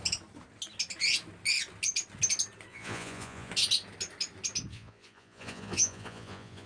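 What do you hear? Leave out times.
A colony of lovebirds chattering with shrill, high chirps, in places merging into a dense, continuous chatter, with wing flaps as birds fly about the aviary.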